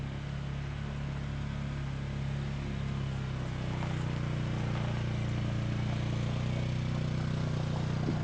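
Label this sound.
utility vehicle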